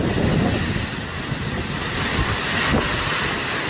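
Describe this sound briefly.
Strong storm wind gusting and buffeting the microphone, a dense rushing noise that swells and eases in waves.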